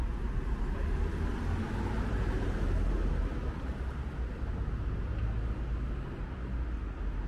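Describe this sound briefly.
Street ambience of road traffic.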